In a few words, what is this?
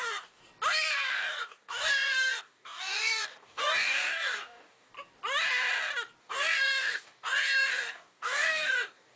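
baby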